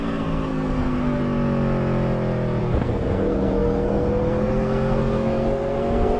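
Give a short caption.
2014 Aprilia RSV4's V4 engine through a full aftermarket exhaust, being ridden hard: the revs climb and fall repeatedly as it pulls and backs off.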